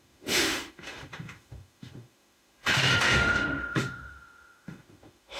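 A 92.5 kg barbell racked into the steel hooks of a power rack: two loud metal clanks about two and a half seconds in, a lighter knock just after, and a ringing tone that fades over the next second and a half. A shorter rush of noise comes just under half a second in.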